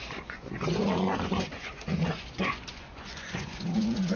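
A Caucasian shepherd and a giant poodle play-fighting, growling in several short bouts.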